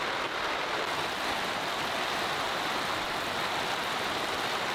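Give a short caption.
Heavy rain pouring down in a dense, steady hiss.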